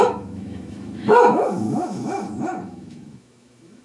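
Pet dogs barking indoors: one bark right at the start, another about a second later, then a quick run of shorter rising-and-falling barks that die away shortly before the end. The dogs are barking at a water delivery arriving.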